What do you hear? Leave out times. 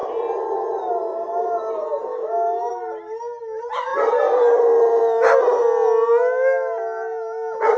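Several Alaskan Malamutes howling together: long, overlapping howls that glide up and down in pitch.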